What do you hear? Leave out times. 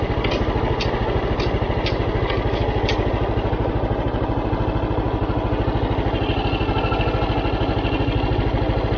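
Vehicle engine running steadily on the move, its note drifting slowly up and down.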